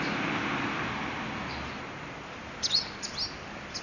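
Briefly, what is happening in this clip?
Small birds chirping in short, sharp calls.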